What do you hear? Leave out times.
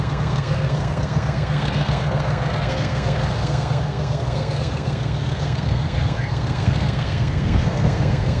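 Douglas DC-3's two radial piston engines running at taxi power with the propellers turning.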